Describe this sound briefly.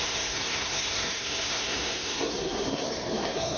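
Kärcher K3 Follow Me electric pressure washer spraying at full pressure on the hard setting, its jet hitting a motorcycle's rear wheel and exhaust.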